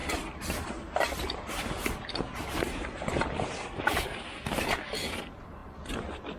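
Thin plastic bag rustling and crinkling in irregular bursts as gloved hands rummage inside it.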